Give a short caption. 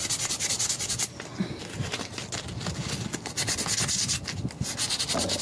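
Brake caliper slide pin being scrubbed clean by hand, rapid back-and-forth rubbing strokes in several spells with short breaks between them.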